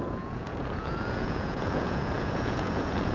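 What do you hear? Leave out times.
Model aircraft motor and propeller running in flight, heard close up from an onboard camera over a heavy rush of air noise.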